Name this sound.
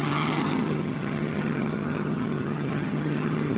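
jet engine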